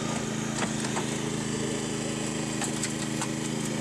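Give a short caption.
Engine-driven hydraulic power unit running loudly while a hose-fed Holmatro hydraulic cutter works through a car's pillar, with sharp cracks and pops of metal giving way.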